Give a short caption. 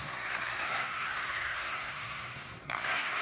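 Electric drill drilling out a stripped carburetor air screw with a slightly larger bit. The motor pitch rises and falls again and again as it is run in spurts.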